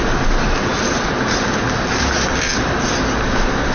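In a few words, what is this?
plastic clip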